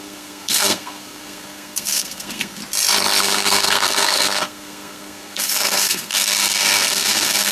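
Microwave oven transformer's high-voltage output arcing across a worn fuel-sender resistor board, burning its traces off and setting its plastic alight: a short crackle about half a second in, then two loud buzzing arcs of about a second and a half each. A steady mains hum runs underneath.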